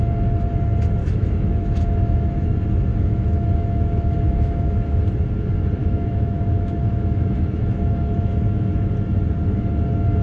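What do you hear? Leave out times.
Cabin noise inside a Boeing 787-9 climbing out just after takeoff: a steady, loud jet-engine rumble with a steady hum tone running through it.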